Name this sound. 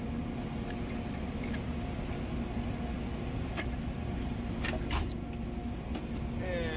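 machinery hum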